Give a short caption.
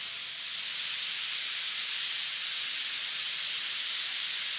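Massed calling of a huge winter roost of bramblings: thousands of birds chattering at once, merging into one dense, steady wash of sound.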